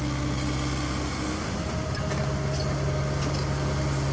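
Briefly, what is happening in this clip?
CAT 305.5E2 mini excavator's diesel engine running steadily under hydraulic work as it digs dirt.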